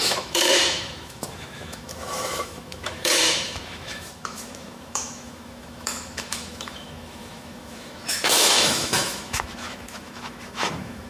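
Three loud knocks with rustling, about 0.5, 3.5 and 8.5 seconds in, with lighter clicks and taps between them: handling noise and steps on a concrete floor as a person steps onto a bathroom scale.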